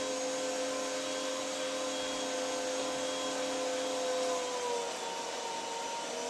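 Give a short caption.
Arçelik K 1766 1400 W electric meat grinder running with a steady motor hum.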